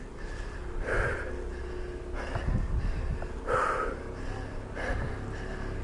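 A cyclist breathing hard and rhythmically while pedalling up a steep climb, about three loud breaths every four seconds: the sign of heavy exertion on the ascent.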